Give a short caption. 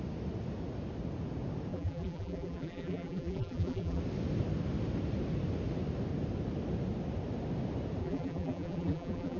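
Sea surf breaking and washing up the beach in a steady rush, with wind on the microphone.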